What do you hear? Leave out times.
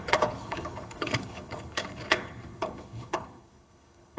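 Screws being driven to fix the door bracket to the pull-out's metal frame.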